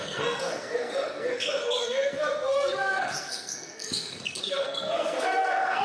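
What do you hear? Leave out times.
A basketball bouncing on a hardwood gym floor during play, with many short strikes, under steady shouting and calling from players and spectators, all echoing in a large gym.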